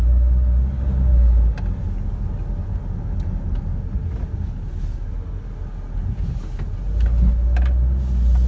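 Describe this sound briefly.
Car cabin noise while driving slowly: a low engine and road rumble that swells and eases several times, with a few light clicks.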